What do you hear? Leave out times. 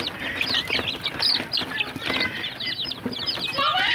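A flock of local desi chickens in a coop, with a dense chorus of many short, high peeping calls.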